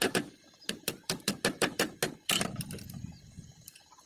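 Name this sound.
pipe knocking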